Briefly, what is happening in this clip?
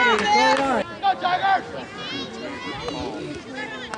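Voices of spectators and players calling out and shouting during a field hockey game, with scattered sharp clicks of sticks striking the ball.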